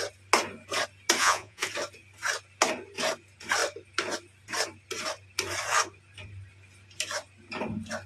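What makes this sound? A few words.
spatula stirring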